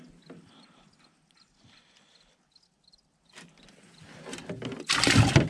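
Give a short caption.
Water sloshing and splashing around a kayak while a caught fish is handled, with knocks against the hull.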